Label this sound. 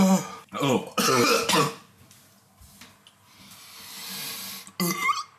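cough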